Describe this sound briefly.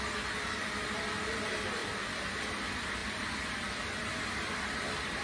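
Steady mechanical drone of bakery equipment: an even rushing noise with a low hum underneath, unchanging throughout.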